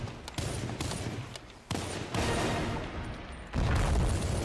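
Sustained automatic rifle fire, a dense stream of shots that breaks off and resumes abruptly a few times, loudest near the end.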